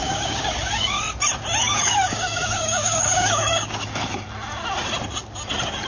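Electric motor and gearbox of a radio-controlled toy monster truck whining, the pitch rising and falling as it speeds up and slows; the whine drops off about four seconds in.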